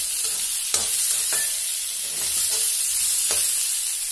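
Maize kernels frying in oil in a metal wok, with a steady sizzle, while a metal slotted spatula stirs them, scraping and clicking against the pan a few times.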